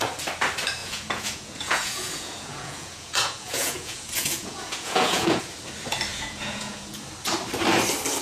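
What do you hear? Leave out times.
Chopsticks clicking and scraping against ceramic bowls and plates while eating noodles, with scattered light clinks and a few louder knocks of tableware.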